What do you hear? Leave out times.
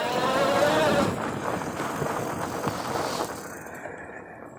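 A small ride-on vehicle's motor whining and rising in pitch as it speeds up the trail, with rough tyre-on-gravel noise.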